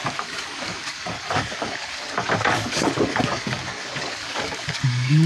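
Running water trickling and splashing, a steady hiss, with a few sharp clicks around the middle and a short low voice near the end.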